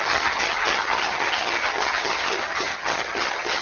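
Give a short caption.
Audience applauding: many hands clapping together in a steady, dense mass.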